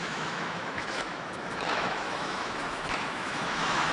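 Ice hockey players skating through a drill: skate blades scraping and hissing on the ice in swells, with a few sharp clacks of sticks and puck, the clearest about two and a half seconds in.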